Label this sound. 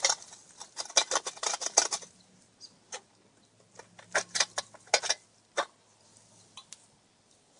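coals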